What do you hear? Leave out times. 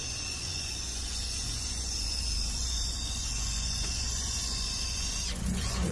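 Volvo 940's turbocharged four-cylinder engine idling with a steady high-pitched whine, the sound of air being sucked in past a leaking throttle body gasket.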